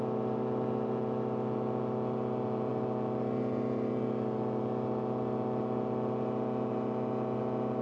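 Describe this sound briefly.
CGS Hawk ultralight's engine and propeller running at steady flight power, a constant-pitch drone heard from inside the cockpit.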